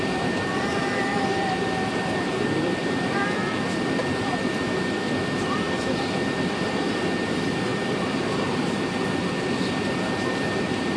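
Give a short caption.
Steady cabin noise inside an Airbus A380 on the ground: the even rush of the jet engines and air conditioning, with a thin steady high-pitched tone over it.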